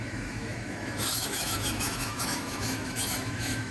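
Metal knitting needles scraping and rubbing against each other and the yarn as stitches are knitted together to bind off, a string of faint scratchy strokes starting about a second in.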